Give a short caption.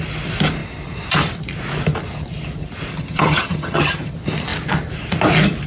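Chef's knife slicing raw heart into thin strips on a wooden cutting board.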